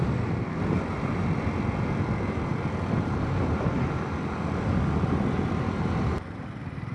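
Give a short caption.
Motorcycle being ridden, with its engine and wind noise loud on the bike-mounted microphone.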